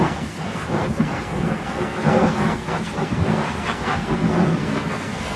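High-pressure washer jet blasting caked mud off a truck's chassis and wheel area, a steady hiss of spray with uneven spattering as mud and water strike the steel.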